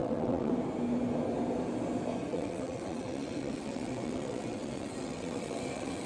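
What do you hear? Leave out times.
Steady mechanical rumble and hiss of machinery running.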